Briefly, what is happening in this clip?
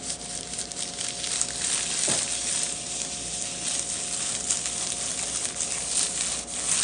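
Clear hotfix transfer tape being pressed and rubbed down over rhinestones in a template to pick up the stones.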